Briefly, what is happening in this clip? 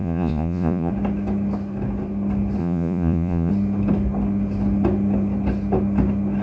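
Front-loading washing machine tumbling a load of jeans in soapy water: a steady motor hum under irregular sloshing and splashing as the wet clothes drop in the turning drum.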